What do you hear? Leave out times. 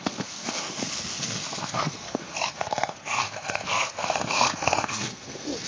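English bulldog growling in runs of short, rapidly repeated bursts while pushing a bowling ball around in the snow.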